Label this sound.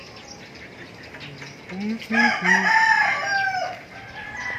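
rooster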